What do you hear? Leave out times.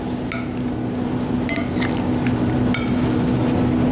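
Vegetable sauté sizzling softly in a red enamelled pan while a spatula scrapes through it and scoops it out, with several sharp clicks of the spatula against the pan and plate. A steady low hum runs underneath.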